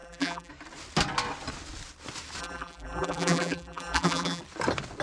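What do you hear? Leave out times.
Empty aluminium cans and glass and plastic bottles clinking and clattering against each other as they are handled in a vehicle's load tray, a continuous run of uneven knocks and clinks.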